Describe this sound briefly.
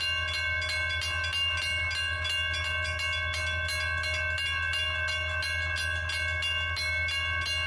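Railroad grade crossing warning bell ringing in a fast, even run of dings, over a steady low rumble.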